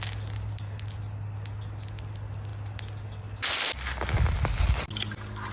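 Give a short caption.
Molten aluminium pouring into a fire ant mound, with faint scattered crackles and ticks over a steady low hum.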